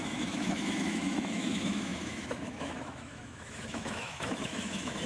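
Electric R/C monster trucks accelerating from a standing start, their motors and gearing whining up in pitch as they pull away, over a rough rumble of tyres on dirt. The whine dips about three seconds in, then rises again.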